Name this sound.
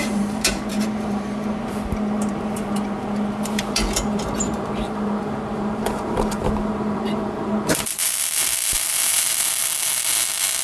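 welder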